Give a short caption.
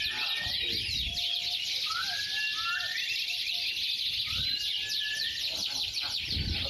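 Many caged songbirds singing at once in a dense, fast chirping chorus.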